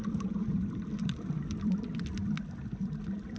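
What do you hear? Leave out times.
Muffled, steady underwater rumble of water moving around a camera's waterproof housing while snorkeling, with scattered faint sharp clicks.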